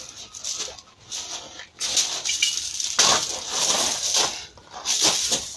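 Feet scuffing, stamping and crunching on loose gravel in an irregular run of bursts during a scuffle, busiest in the second half.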